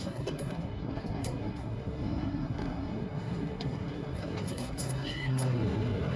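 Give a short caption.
Heavy truck's diesel engine running, heard from inside the cab, a steady low hum with small rattles and clicks.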